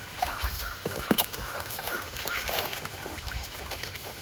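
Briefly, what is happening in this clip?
Pigs splashing and sloshing in a muddy wallow while a garden hose runs water into it, with many small irregular splashes over a steady trickle.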